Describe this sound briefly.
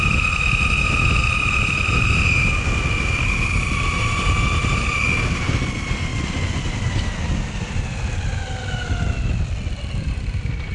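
Onsra Black Carve belt-drive electric skateboard's drive whining under speed.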